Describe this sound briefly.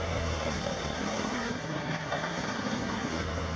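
Kubota four-cylinder diesel engine of a 1987 Bobcat 943 skid steer running steadily as the machine drives and works its lift arms.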